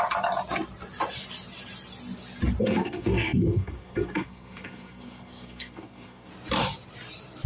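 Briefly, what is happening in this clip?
A scrub pad rubbing over a wet stainless steel sink in uneven strokes, louder in a few stretches, with a few short knocks.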